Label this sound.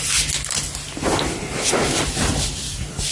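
card pack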